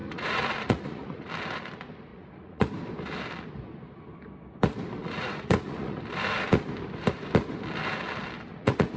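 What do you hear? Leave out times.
Aerial fireworks display.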